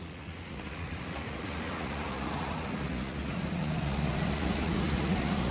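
A motor vehicle's engine and road noise, growing steadily louder as it comes closer.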